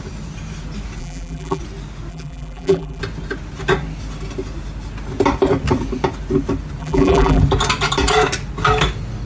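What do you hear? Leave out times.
Scattered metal clicks and knocks from the NP241DHD transfer case as its case halves are worked apart by hand.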